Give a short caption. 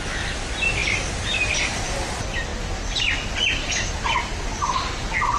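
Birds chirping in the background.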